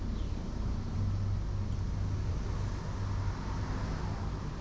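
Road traffic noise: a steady low engine hum under a wash of tyre and road noise that swells slightly a few seconds in.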